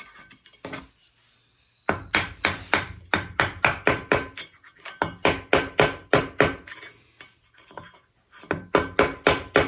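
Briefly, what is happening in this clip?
A mallet tapping a metal seal driver to seat a new valve stem seal onto a valve guide of a Ford E7 cylinder head. Two single knocks.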